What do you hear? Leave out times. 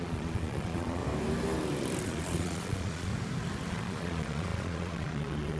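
Steady motor-vehicle noise with a low engine hum.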